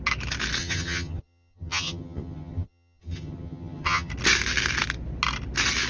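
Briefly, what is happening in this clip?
8 mm rose quartz stone beads clattering and clicking in a glass bowl and a small clear container as handfuls are scooped and dropped, in busy bursts.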